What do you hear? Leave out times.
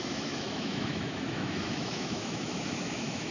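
River water spilling over the crest of an inflated rubber dam and crashing into the pool below: a steady, loud rush of falling water.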